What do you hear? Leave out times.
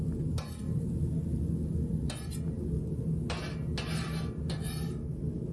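A metal spatula scrapes and taps on a steel flat-top griddle while a chopped sucuk, egg and tomato filling fries on it. There are irregular clicks and scrapes over a steady low rumble.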